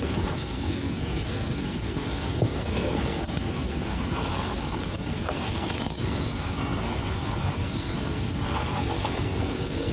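Steady high-pitched insect chorus, a continuous shrill buzz in two bands. A few short sharp clicks and taps come between about two and a half and six and a half seconds in.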